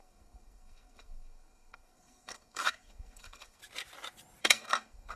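Hard 3D-printed plastic parts of a Petsfang v2 fan duct clicking and clacking together as they are handled and test-fitted by hand. The loudest clacks come in small clusters about two and a half and four and a half seconds in.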